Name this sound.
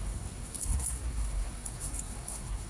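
knitting needles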